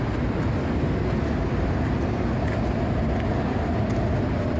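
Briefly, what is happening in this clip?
Steady low rumbling background noise.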